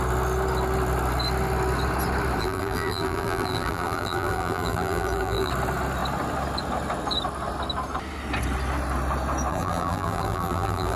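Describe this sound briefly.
Komatsu D31P crawler bulldozer's diesel engine running hard.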